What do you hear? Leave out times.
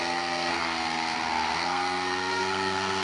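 Vintage chainsaw running at full throttle while cutting through a log.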